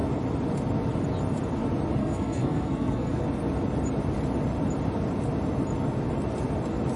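Steady, low rushing cabin noise of an airliner in cruise, heard inside the cabin, with a faint steady hum near the top of the sound.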